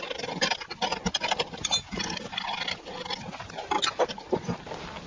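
Light metallic clicks and clinks of spanners on a motorcycle fork's top cap and of a homemade spring compressor's steel lever arm, with two sharper metal knocks a little past three and a half seconds in.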